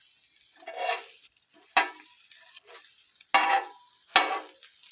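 Sandwich bread slices frying in oil in a pan, sizzling. There are five sharp bursts of sizzling and scraping as a metal utensil turns the slices in the pan.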